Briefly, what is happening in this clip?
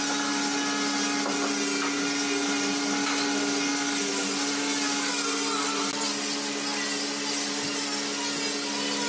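Gravity-cup compressed-air spray gun hissing steadily as it sprays finish onto bare pine, over a steady hum, with a few light clicks.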